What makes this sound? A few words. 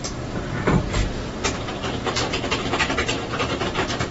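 computer keyboard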